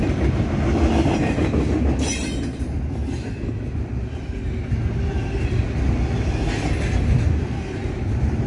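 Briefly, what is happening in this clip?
Intermodal freight train's double-stack container cars rolling past at close range, a steady rumble with the wheels clacking over the rail joints.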